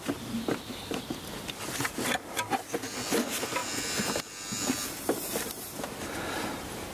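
Handling noise from fitting a rubber coolant hose onto the thermostat housing in a BMW E38 engine bay: irregular clicks, knocks and rubbing of rubber against metal.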